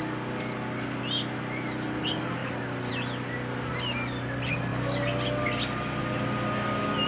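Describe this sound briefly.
Caged black magpie-robin (kacer hitam) singing: a quick, varied run of short whistled notes and chirps, some rising, some falling, over a steady low hum.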